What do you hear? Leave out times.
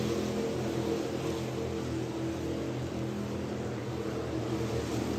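A pack of Thunder Bomber stock cars racing, their engines running hard.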